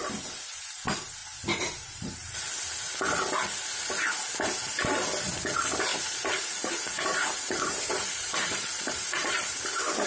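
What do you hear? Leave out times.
Chopped onions sizzling as they fry in hot oil in a metal pot, with a spatula scraping and knocking against the pot as they are stirred.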